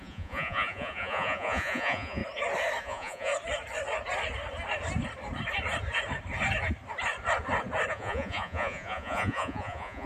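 A pack of street dogs barking and yelping all at once, many voices overlapping without a break.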